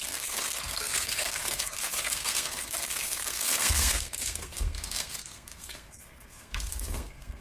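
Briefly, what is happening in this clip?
Clear plastic wrapping crinkling and rustling as hands turn and unwrap a rolled diamond painting canvas.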